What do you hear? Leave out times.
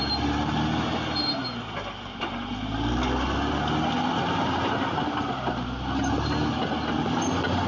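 Caterpillar D6R XL bulldozer's diesel engine working under load, its pitch rising and falling over and over as the machine pushes earth and roots, with a few knocks along the way.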